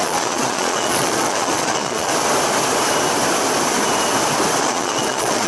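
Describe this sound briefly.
Clear mountain stream rushing and splashing over boulders in a small cascade, a steady, even rush of water.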